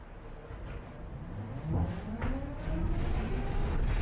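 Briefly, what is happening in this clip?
Tram pulling away.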